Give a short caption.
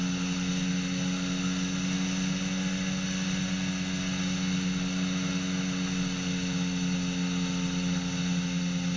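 Engine and pusher propeller of a Polaris flying inflatable boat running at steady cruise power in flight, a constant drone that holds one even pitch.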